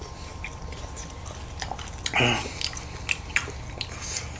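Close-up mouth sounds of people eating frozen red bean ice cream bars: wet lip smacks, sucking and small bites and clicks scattered throughout. About halfway through, a brief vocal sound is the loudest thing.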